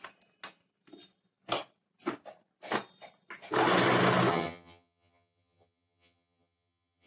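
Small electric sewing machine stitching a seam that joins pieces of sari fabric, running for about a second near the middle and then stopping. Before it come several light clicks and rustles as the fabric is set under the needle.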